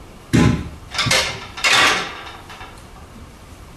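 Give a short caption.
Pool balls knocking as they settle after the break.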